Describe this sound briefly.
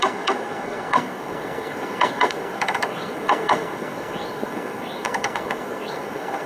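Scattered sharp clicks and short creaks from a hanging swing chair of wooden rungs and hemp string under a sitter's weight, with a bird's faint repeated rising chirps.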